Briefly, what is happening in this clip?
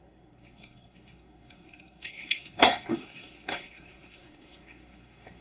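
An egg cracked and dropped into a carbon steel fry pan of hot butter.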